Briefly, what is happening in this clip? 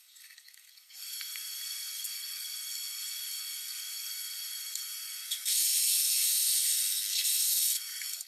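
A few clicks of handling.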